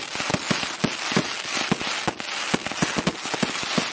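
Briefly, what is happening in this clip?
120-shot compound fireworks cake firing shot after shot: a dense run of sharp launch and burst reports over continuous crackling from the crackle stars.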